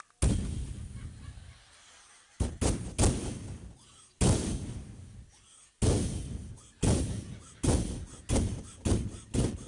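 Bedug, the large mosque drum, beaten with deep booms that each ring on. The booms start about two seconds apart and speed up to about two a second. This is the drumming that signals the coming call to prayer.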